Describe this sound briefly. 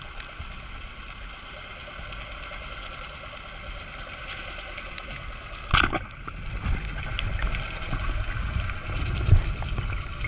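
Underwater noise as heard through a diving camera's housing: a steady low water rumble and hiss.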